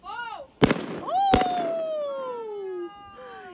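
New Year's fireworks going off: two sharp bangs close together about half a second in, with a long pitched sound sliding steadily downward after the second bang.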